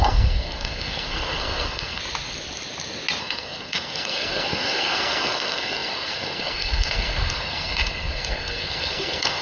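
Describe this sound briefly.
Pot of water and vegetables boiling over a small wood fire in a folding twig stove.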